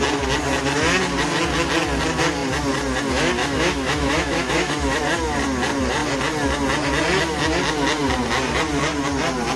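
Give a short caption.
Motorcycle engines revving up and down over and over, loud, with the engines of other slow-moving parade vehicles running underneath.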